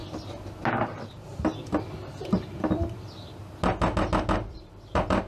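Silicone spatula working grated onion around a stainless steel pot, knocking against the metal, with scattered knocks and then a quick run of about six sharp taps followed by two more near the end.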